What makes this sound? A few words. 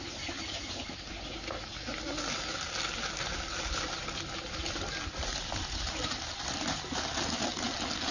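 shredded cassava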